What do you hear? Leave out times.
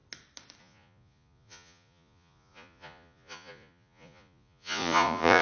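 Cordless drill/driver backing out the cylinder head bolts of a small Tecumseh snowblower engine in several short whirring bursts, with socket-ratchet clicks and metal bolts clinking on concrete.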